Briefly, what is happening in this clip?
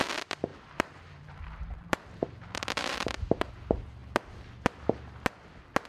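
Magnum Series Moon Cake firework cake firing shot after shot: many sharp pops and bangs.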